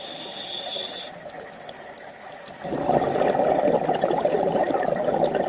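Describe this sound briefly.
Scuba diver breathing through a regulator underwater, about four breaths. A short high hiss on each inhale alternates with a longer gurgling rush of exhaled bubbles.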